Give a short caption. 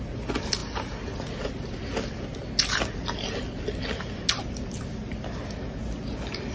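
Powdery blender-crushed ice being bitten and chewed close to the microphone: irregular crisp crunches, some much louder than others.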